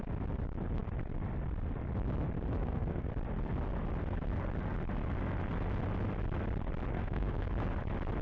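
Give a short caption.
Loud, steady wind noise on the camera microphone while a motor scooter cruises at speed, with its engine running underneath.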